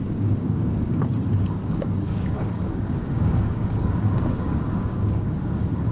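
Nissan NV200 van driving slowly, heard from inside the cabin: a steady low engine and road rumble, with a few light clicks and rattles.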